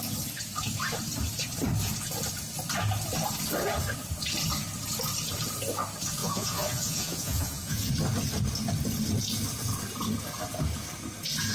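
Kitchen tap running water into a sink, with a few sharp knocks of dishes being handled in it.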